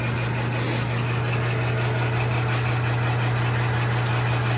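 A steady low hum, like a motor or electrical equipment running, with one sharp click right at the start.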